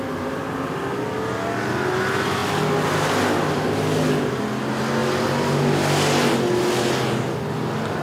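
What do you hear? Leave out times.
Several dirt-track street stock race cars running laps together, their engines rising and falling in pitch as they pass the microphone again and again.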